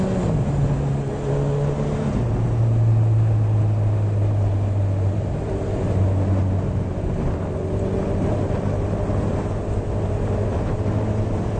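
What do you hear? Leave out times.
Honda CB1000R inline-four motorcycle engine, heard from the rider's position.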